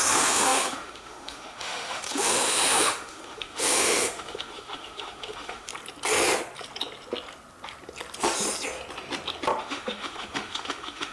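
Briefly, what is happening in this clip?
Close-miked eating of instant ramen noodles.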